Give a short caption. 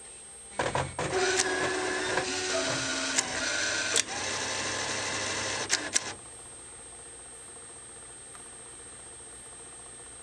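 JCM bill validator in a slot machine cycling: a sharp click.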